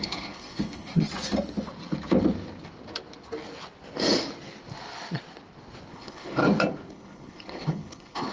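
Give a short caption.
Scattered knocks and scuffs against the metal of an abandoned armoured vehicle as people climb out of the hatch and move over its hull.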